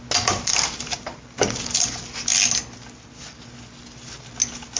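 Metallic clinking and scraping of a hand tool and small parts on a Johnson 9.5 HP outboard powerhead while its fuel pump is unbolted. It comes in two short busy spells in the first three seconds, then a couple of light clicks near the end.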